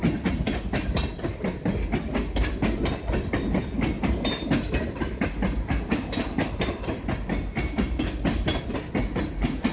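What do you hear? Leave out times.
Freight train of railroad tank cars rolling past, loud and steady: a low rumble with the steel wheels clicking rhythmically over the rail joints.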